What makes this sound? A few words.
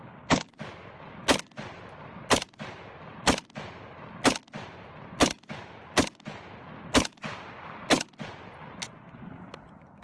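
rifle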